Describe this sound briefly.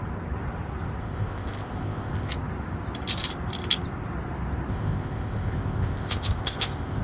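Small, sharp metallic clicks and ticks at irregular intervals as brass pin-tumbler pins are set one by one into a lock cylinder's plug with tweezers, over a steady low rumble in the background.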